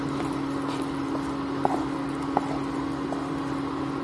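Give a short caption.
A wooden spatula stirring a thick, pasty besan mixture in a non-stick kadhai, with faint scraping and a few light knocks against the pan. Under it runs a steady low electrical hum.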